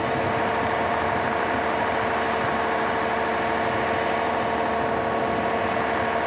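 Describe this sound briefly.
Steady drone of heavy vehicle engines running at idle, a constant hum of several tones.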